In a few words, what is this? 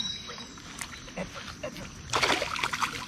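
fish splashing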